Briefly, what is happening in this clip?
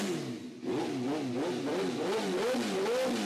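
2002 Suzuki GSX-R 750 inline-four, its Leovince SBK II slip-on exhaust run without the dB killer, idling steadily.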